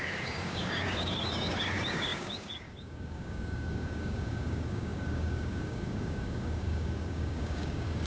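Birds chirping over a city's background noise for about three seconds. Then a quieter indoor room tone with a low hum and a steady high-pitched tone.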